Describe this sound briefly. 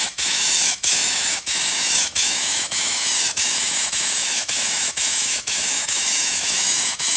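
Aerosol cans of automotive primer spraying.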